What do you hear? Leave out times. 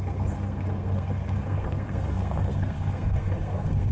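Newport Vessels electric kayak motor running, a steady hum with water rushing along the hull.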